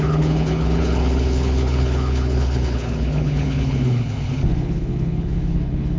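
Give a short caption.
A 1967 Mustang running in gear on a lift.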